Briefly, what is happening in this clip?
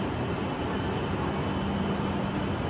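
E7-series Shinkansen pulling in along the platform and slowing to a stop: steady wheel and running noise with a faint motor whine that falls in pitch as the train brakes.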